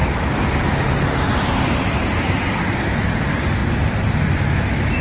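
Steady rumble of distant engines from construction machinery and road traffic.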